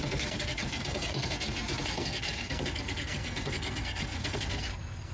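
Detroit Diesel engine of an old box van running roughly on ether just after a cold start, a fast, rasping clatter that thins out and drops a little near the end, as the engine struggles to keep running.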